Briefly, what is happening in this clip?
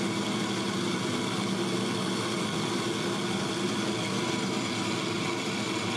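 Curtis GSG 3BLK commercial bulk coffee grinder running steadily at its finest, espresso setting, grinding beans. It makes a loud, even machine hum with a constant pitch.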